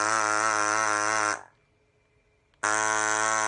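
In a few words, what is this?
micro scraper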